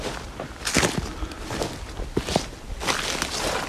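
Footsteps on dry, matted grass and dead leaves, a faint repeated rustling crunch with each step. It is loudest about a second in and again near the end.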